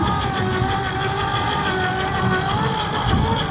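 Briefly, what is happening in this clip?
Electric deep-drop fishing reel's motor running steadily, winding line up from about 1,400 feet down. It makes a steady hum of several high, level tones.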